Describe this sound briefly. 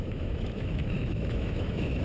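Mountain bike riding fast down a loose rocky gravel track: tyres crunching and rattling over stones, with many sharp clicks and knocks, and wind buffeting the camera microphone.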